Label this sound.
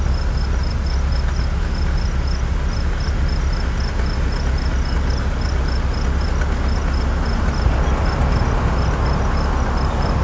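insect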